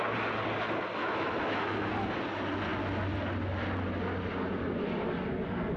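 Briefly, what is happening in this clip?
De Havilland Canada Dash 8-400 (Q400) turboprop climbing out at takeoff power, its two Pratt & Whitney Canada PW150A engines and six-bladed propellers giving a loud steady drone over a deep propeller hum.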